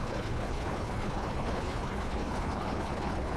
Lady's Island Drive, Beaufort, SC, USA - Supermarket Parking Lot
The parking lot of a Publix supermarket. Most of the sounds heard are traffic-related, although there are some other sounds as well.